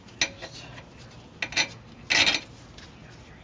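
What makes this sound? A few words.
bolts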